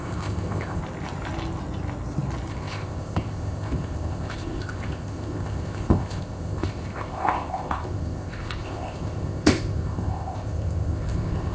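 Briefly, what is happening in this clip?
A pot of chicken noodle soup with cabbage cooking: soft liquid sounds over a steady low hum, with a few sharp clicks of a utensil against the pot.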